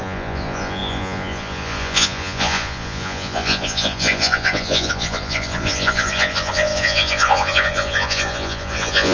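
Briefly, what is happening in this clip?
Outdoor campsite ambience: a steady low rumble with scattered short, high plinks, some rising in pitch, like water dripping.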